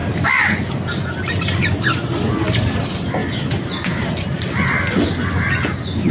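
A house crow gives one loud caw about half a second in, followed by softer scattered bird calls and a few sharp clicks.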